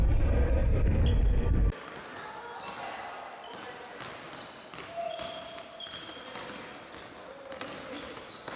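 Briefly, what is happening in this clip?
Futsal being played in an echoing sports hall: the ball being kicked and bouncing on the wooden floor, with players' shouted calls at several points.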